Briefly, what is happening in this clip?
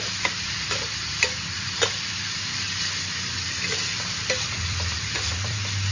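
Chopped eel frying in an aluminium wok with a steady sizzle.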